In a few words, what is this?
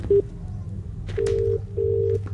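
paper, phone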